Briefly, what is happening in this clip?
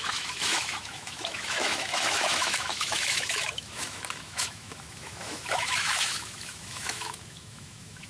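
Water splashing and trickling as a woven bamboo eel trap is tilted and shaken out in shallow water.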